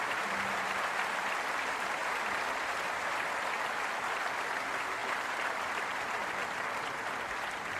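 Large audience applauding, a dense, even clapping that eases slightly near the end.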